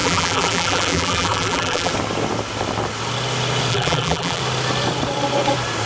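Pickup truck engines running at steady revs, the hum stepping up in pitch about three seconds in, over a steady wash of outdoor crowd noise.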